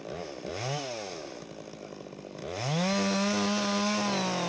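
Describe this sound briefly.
Two-stroke chainsaw cutting into the trunk of a large tree being felled.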